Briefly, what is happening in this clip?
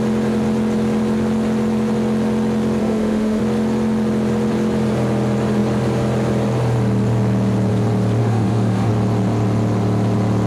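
Supercharged V8 engine of an open drag boat running steadily at low speed.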